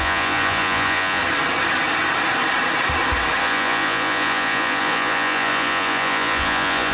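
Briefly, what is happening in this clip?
Trigger-start MAP-propane hand torch flame hissing steadily as it heats a punctured aluminum coil tube to brazing temperature.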